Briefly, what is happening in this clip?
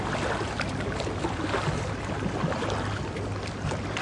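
Sea water splashing and lapping as a swimmer does front crawl, arm strokes slapping the surface over a steady wash of water.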